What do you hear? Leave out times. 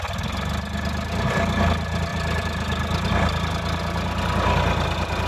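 Sonalika DI-50 RX tractor's diesel engine running steadily as the tractor works through deep mud.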